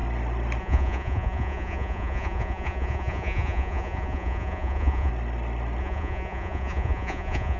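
Steady low hum with scattered faint clicks and rustles of a cardboard package being cut open and handled. The hum gets louder near the end.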